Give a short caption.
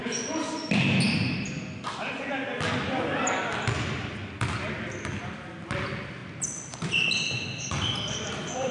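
Live basketball game in a gymnasium: the ball bouncing on the hardwood floor, with short high sneaker squeaks and players calling out to each other.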